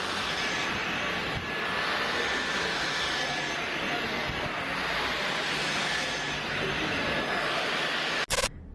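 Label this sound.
hair dryer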